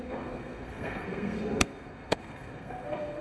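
Two sharp clicks about half a second apart, a little after one and a half seconds in, over faint voices.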